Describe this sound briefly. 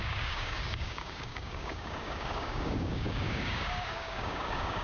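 Skiing downhill.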